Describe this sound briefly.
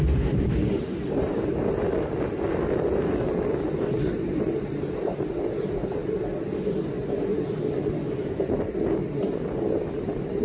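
Amusement ride car running along its elevated track: a steady mechanical rumble.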